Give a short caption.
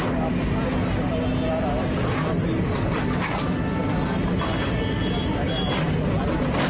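A backhoe excavator's diesel engine running steadily while its bucket breaks up concrete paving, with repeated sharp cracks and knocks of slab and rubble. Crowd voices can be heard.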